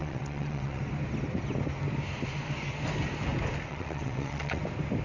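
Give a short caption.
Car cabin noise while driving slowly: a steady low engine and tyre drone heard from inside the car.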